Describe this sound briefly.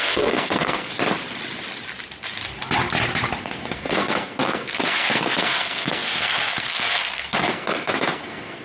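Fireworks display.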